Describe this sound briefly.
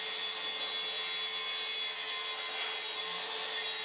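Makita plunge saw on a guide rail ripping a wooden parquet plank lengthwise.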